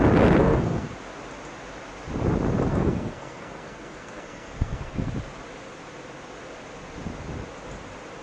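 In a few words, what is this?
microphone noise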